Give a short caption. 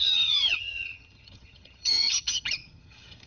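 Oriental magpie-robin (kacer) singing loudly in a run of phrases: clear whistles, several sweeping downward glides and scratchy chattering notes.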